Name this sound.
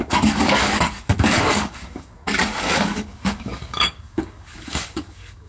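clatter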